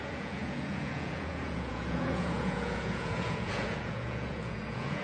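Forklift engine running steadily at a low, even pitch.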